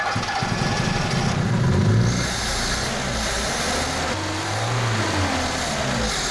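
VAZ-2121 Niva's four-cylinder engine turning over on the starter. Its sound changes about half a second in, then rises and falls.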